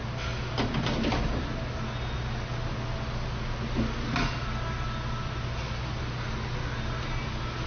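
Car door glass knocking and clicking against the inside of a rear door as it is worked up and lifted out. There is a quick cluster of clicks about a second in and one sharp knock about four seconds in, over a steady low hum.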